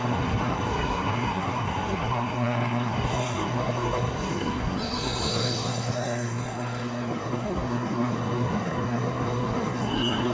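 Sydney Trains double-deck electric train standing at an underground platform, its equipment humming steadily. A brief high squeal comes about four and a half to five and a half seconds in, and short high beeps sound near the end.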